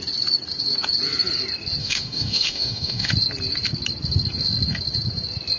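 A small knife blade clicking and scraping against a freshwater mussel shell as it is pried open: several sharp clicks, the loudest about two seconds in. A steady high-pitched hum runs underneath.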